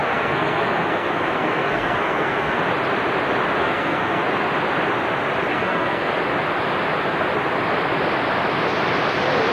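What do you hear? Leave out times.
Whitewater rapids rushing steadily over boulders and ledge drops, a continuous loud roar of churning water.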